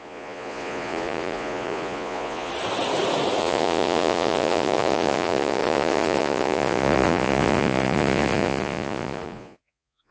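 Ocean surf washing onto a beach, a steady rush of waves that fades in at the start, swells a little about two and a half seconds in, and fades out near the end.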